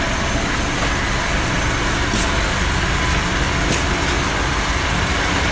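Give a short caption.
Steady low rumble of a motor vehicle.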